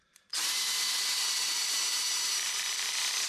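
Ridgid cordless drill running at steady speed with its bit working in a black plastic crab-trap panel: one continuous run of about three seconds, starting about half a second in and stopping just before the end.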